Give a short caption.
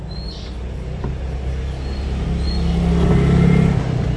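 A motor vehicle passing nearby.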